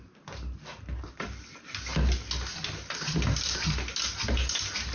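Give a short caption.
Floor pump inflating a mountain-bike tyre.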